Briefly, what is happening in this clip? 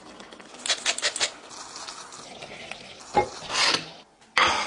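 Food-prep sounds: a stainless steel mixing bowl and utensils clink and scrape as food is tossed in flour.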